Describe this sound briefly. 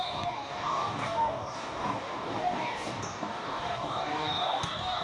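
Basketball game sounds in a reverberant gym: a ball bouncing on the hardwood floor amid the steady overlapping chatter and calls of players and spectators, with several brief high squeaks scattered through it.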